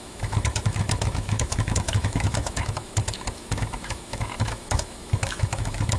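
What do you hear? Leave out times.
Computer keyboard typing.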